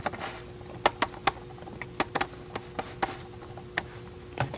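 About a dozen light, irregular clicks and taps from hands on the 1957 Remington Quiet Riter portable typewriter, over a faint steady hum.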